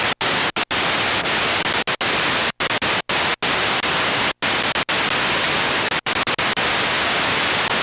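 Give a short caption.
Steady hiss of TV static, the noise that goes with snow on the screen.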